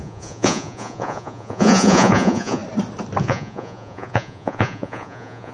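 Basketball bouncing on an asphalt driveway: single sharp smacks, a few seconds apart. About one and a half seconds in comes a louder rough, rustling burst lasting about half a second.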